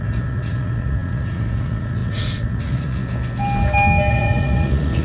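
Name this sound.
level crossing bell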